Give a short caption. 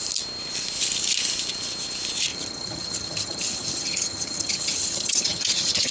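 Pearl beads clicking against one another and very thin metal wire rasping as it is pulled tight through them.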